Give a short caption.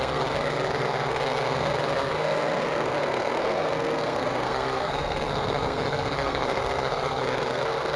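Electric motors and propellers of a multirotor drone running steadily, heard close up from its onboard camera: a constant hum whose pitch wavers slightly as the drone holds and adjusts its flight.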